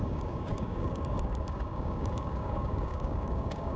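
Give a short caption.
Road bicycle being ridden: a steady rumble of tyres on the road and rushing air, with scattered small clicks and rattles.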